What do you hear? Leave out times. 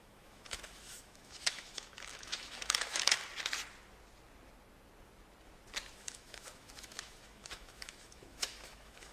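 Sheet of paper pinned over tulle rustling and crinkling as hands turn and smooth it, in several short bursts with small clicks.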